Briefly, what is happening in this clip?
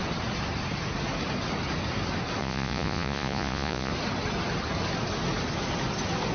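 Jacquard power looms running at full speed: a steady, dense mechanical clatter of the weaving action.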